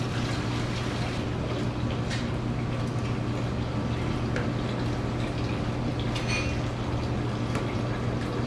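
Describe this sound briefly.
Commercial kitchen background with a steady low ventilation hum.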